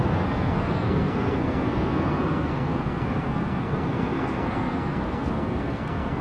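Jet engines of a Southwest Airlines Boeing 737 rolling down the runway: a loud, steady rush of engine noise that eases slightly over the last few seconds.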